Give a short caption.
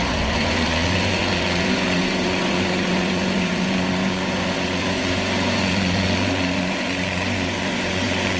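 Super Cub light aircraft's piston engine and propeller running steadily under wind rush.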